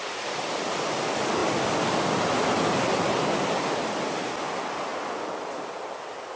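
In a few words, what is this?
rushing noise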